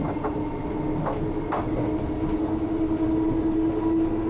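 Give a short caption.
Running sound of a Class 317/7 electric multiple unit with nose-suspended traction motors: the motor and gear whine climbs slowly and steadily in pitch as the train gathers speed, over a steady rumble of wheels on rail.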